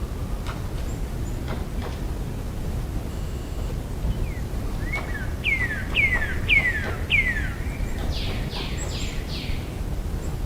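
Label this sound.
noise, songbird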